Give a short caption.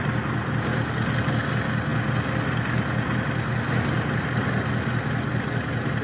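Large wheeled farm tractor's diesel engine running steadily.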